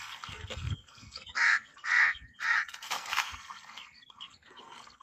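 Crows cawing: a few short, harsh caws in quick succession in the middle.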